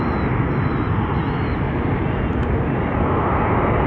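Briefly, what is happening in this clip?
Boeing 737 jet airliner landing: the engine noise builds as it comes in and passes, a whine sliding down in pitch as it goes by.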